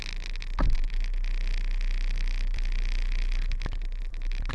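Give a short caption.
Kenworth truck's diesel engine idling with a steady low hum.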